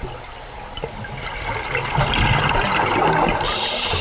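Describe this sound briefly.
Scuba diver breathing through a regulator underwater.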